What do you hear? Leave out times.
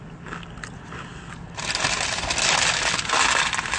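Crunchy tortilla chips being chewed close up.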